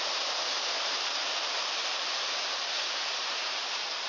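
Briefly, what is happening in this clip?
Rough sea surf breaking over a rocky boulder shore.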